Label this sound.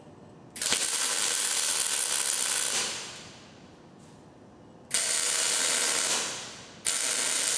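welder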